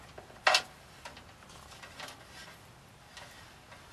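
Scattered small clicks and ticks, with one sharp click about a second in, from hands handling the backup-camera wire and fastening it along the truck's underbody.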